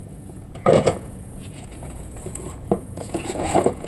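Paper inserts and a cardboard box being handled. It is mostly quiet, with one short sharp sound about a second in, a click near three seconds and light paper rustling near the end.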